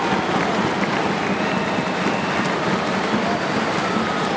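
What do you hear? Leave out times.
Large crowd applauding steadily, with cheering voices rising over the clapping: a sustained ovation.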